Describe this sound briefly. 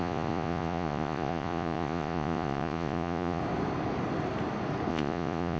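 Steady running noise of a JR 373 series electric train heard from inside the car at speed: an even rumble of wheels on rail with a faint steady tone above it.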